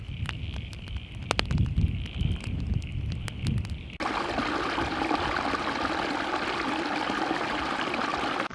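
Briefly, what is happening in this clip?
Wood campfire crackling with sharp pops, while wind buffets the microphone.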